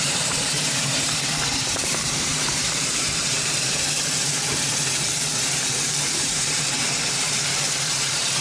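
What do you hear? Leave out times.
Steam locomotive standing with steam hissing steadily and loudly, over a steady low hum.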